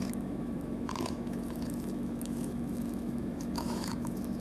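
Knife slicing and scraping along a rabbit's rib bones while the meat is pulled back: a few short crunching scrapes, the loudest about a second in.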